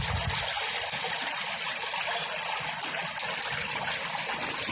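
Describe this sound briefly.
Goats grazing in tall grass: a low, steady rustling hiss, broken by a few sharp snaps.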